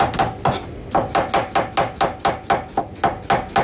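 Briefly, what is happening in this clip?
Cleaver slicing onions on a wooden chopping board.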